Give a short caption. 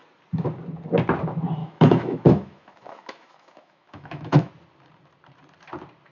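Laptops being lifted and set down on a laptop stand with a cooling pad.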